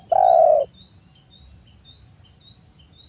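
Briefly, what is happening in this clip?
Spotted dove (tekukur) cooing.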